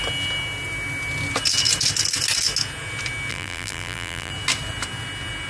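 Small hard clicks and rattles of a metal tool prying at the plastic housing of a beard trimmer: a quick burst of clicks about one and a half seconds in, then one lone click near the end.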